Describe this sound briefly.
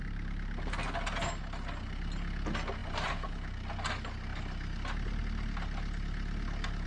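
Compact excavator's engine running steadily.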